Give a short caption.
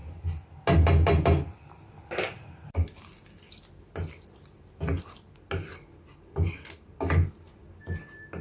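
A spatula stirring chicken liver and gizzards in a thick coconut-milk sauce in a nonstick frying pan: irregular scrapes and knocks against the pan, with wet sloshing from the sauce.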